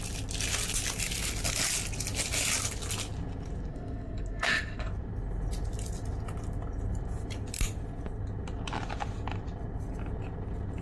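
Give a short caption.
Thin plastic film and a clear plastic takeaway lid crinkling and tearing as a convenience-store noodle bowl is unwrapped. The handling comes in short bursts with quiet gaps.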